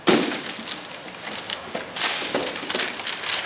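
Sheets of paper rustling and crackling as they are handled and unfolded, starting with a sudden loud rustle just after the beginning.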